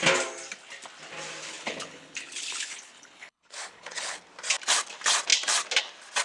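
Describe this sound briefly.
Brine squeezed from salted chopped mustard greens runs and trickles into a stainless steel basin.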